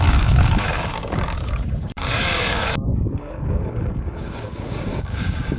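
Wind buffeting the microphone on a boat: an uneven low rumble with a hiss above it, and brief muffled voices about two seconds in. The sound changes abruptly twice, around two and three seconds in.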